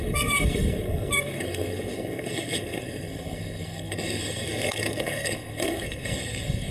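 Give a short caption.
Wind rushing on the microphone of a moving bicycle ride.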